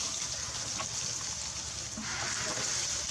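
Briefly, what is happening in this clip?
Scattered crackling and rustling of dry leaf litter over a steady high hiss.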